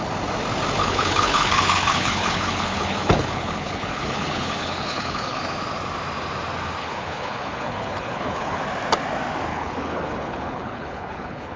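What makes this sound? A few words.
car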